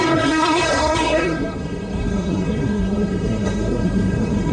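Indian Railways locomotive horn sounding one steady blast of just under two seconds, over a steady low hum.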